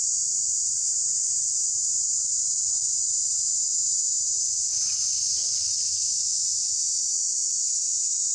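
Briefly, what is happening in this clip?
Dense insect chorus.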